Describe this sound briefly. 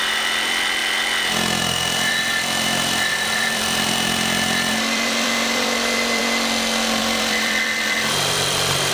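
Corded jigsaw cutting a half-inch aluminum plate.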